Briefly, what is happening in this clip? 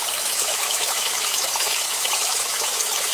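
Shallow river babbling: a steady, even rush of flowing water.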